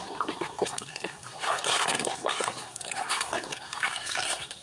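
Muddy water splashing and sloshing in a plastic basin as a hand swishes a small plastic toy truck through it, in quick irregular splashes.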